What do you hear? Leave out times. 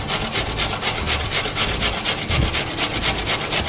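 Carrot being grated by hand on a stainless-steel box grater.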